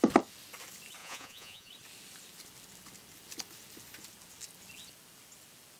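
Two sharp wooden knocks as the wooden post is handled against the bench, about a third of a second in, then faint dabbing and a few light taps of a small brush working thickened epoxy onto the post.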